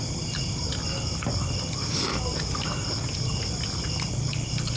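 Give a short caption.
Night insects chirring steadily in a high, pulsing drone, with scattered light clicks and taps from people eating by hand at a table set with plates and a curry pot.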